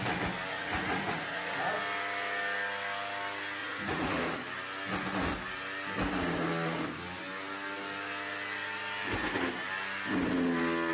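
Corded electric rotary hammer in chisel mode chipping old plaster off a brick wall: a continuous hammering machine rattle with a few brief breaks.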